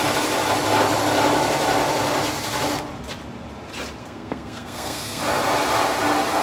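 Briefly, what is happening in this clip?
Cordless power tool running against the sheet-metal front fender of a 1966 Plymouth Belvedere, stripping the paint. It runs in four long stretches with short pauses between them.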